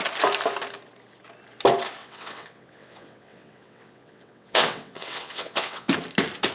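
Parchment paper crinkling and crackling in bursts as it is handled and pressed into a loaf pan around the dough. There is a short burst at the start, a sharper one with a thump about one and a half seconds in, and a run of crackles over the last two seconds.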